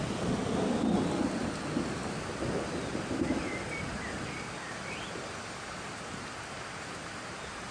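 Steady rain falling on a pond's surface, with a rumble of thunder that starts suddenly, swells about a second in and again about three and a half seconds in, then dies away, leaving the even patter of rain.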